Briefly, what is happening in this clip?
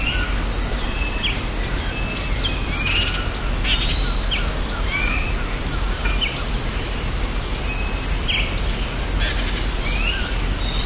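Wild insects keep up a steady, high, one-pitch drone, while birds give frequent short chirps and calls throughout. A faint low rumble runs underneath.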